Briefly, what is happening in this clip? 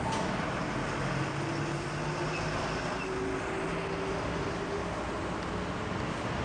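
Road traffic on a city street: cars and other vehicles passing, a steady wash of engine and tyre noise.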